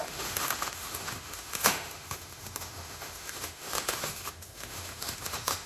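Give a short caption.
Bubble wrap crinkling and rustling as it is handled and pulled open around a package, in irregular crackles.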